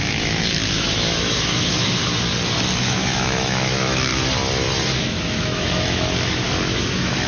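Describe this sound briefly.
Small motorcycle engine of a 116cc drag-tuned underbone bike, running steadily without revving while it is being set up.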